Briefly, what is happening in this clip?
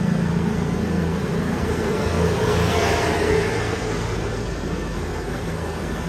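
CrossCountry Class 221 Super Voyager diesel-electric train pulling out of the platform, its underfloor diesel engines running under power as the carriages roll past with a steady low hum.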